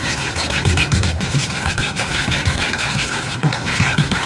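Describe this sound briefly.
Metal knife stirring thick paint in a small plastic cup, blending black into purple: a steady run of quick scrapes and taps against the cup.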